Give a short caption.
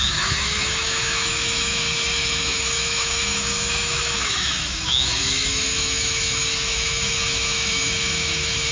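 ACZ electric drill boring into the metal motor end cover of an old electric fan. It runs in about five bursts.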